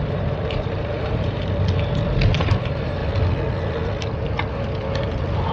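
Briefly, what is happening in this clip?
Wind buffeting the microphone with rolling noise from a bicycle ride, under a steady hum and scattered light clicks and rattles.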